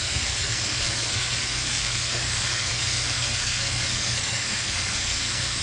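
Curry sauce bubbling at a steady boil in a pot, a constant sizzling hiss with a steady low rumble underneath.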